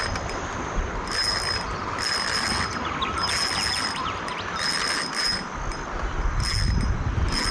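Spinning reel's drag clicking in repeated short bursts, about eight of them, as a hooked carp pulls line off against a loosely set drag.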